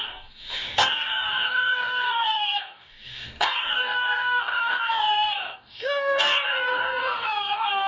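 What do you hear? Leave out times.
Small long-haired dog howling.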